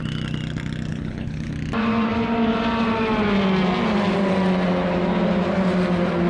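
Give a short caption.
Engine of a vintage open-wheel racing car running steadily at low revs in the pit lane.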